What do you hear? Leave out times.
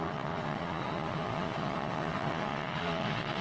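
Claas Jaguar 870 self-propelled forage harvester chopping grass for silage and blowing it into a trailer, its engine and chopping gear running in a steady drone, with the tractor pulling the trailer alongside.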